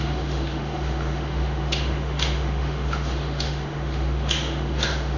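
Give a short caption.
Close-miked eating by hand.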